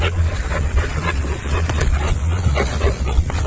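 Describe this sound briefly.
A Bhotia dog panting, with many small irregular clicks over a steady low rumble.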